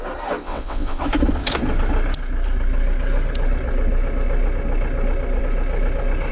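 A 2007 Citroën Jumper / Peugeot Boxer van's diesel engine is started for the first time after its alternator was refitted. It cranks for under two seconds, catches, and settles into a steady idle.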